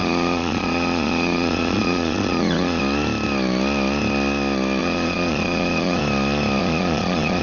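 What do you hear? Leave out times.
Ching Yee CY80 mini cultivator's small engine running under load while its eight rotary tines till soil. The engine note wavers up and down throughout.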